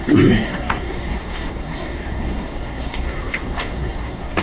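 Eating sounds close to the microphone: wet mouth clicks and smacks, scattered and irregular, as people chew fried chicken and rice. A brief hum from a voice about a third of a second in.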